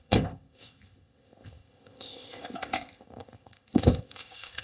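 Handling sounds at a table: two sharp thumps half a second apart at the start as a hand comes down on the playmat, then faint clicks and rustles, and a clatter of knocks about three and a half seconds in as a plastic box cutter is handled.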